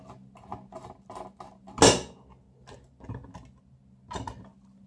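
Screwdriver working the screws out of an LED floodlight's aluminium back housing: a run of small clicks and scrapes, with one louder knock about two seconds in.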